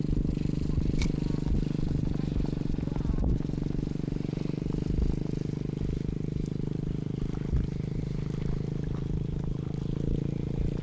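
A steady engine-like drone holding the same pitch throughout, with a few faint clicks.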